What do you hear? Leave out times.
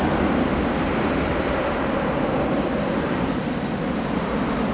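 Jet engines of an ANA Boeing 787-10 taxiing.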